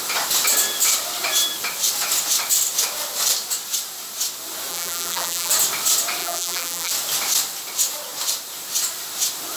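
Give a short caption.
Automatic bottle-capping machine running, with a steady rattle and clicking of plastic bottles and caps on the conveyor under a constant hiss.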